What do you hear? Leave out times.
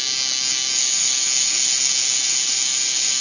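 Electric tattoo machine running with a steady high buzz.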